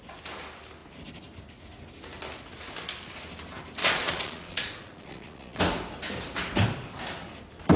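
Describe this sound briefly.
Scattered knocks, rustles and shuffling in a room, growing louder and busier.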